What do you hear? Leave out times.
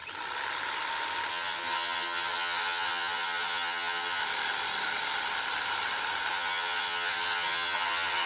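Reciprocating saw with a Bosch 10/14 TPI demolition blade running and cutting through pallet boards.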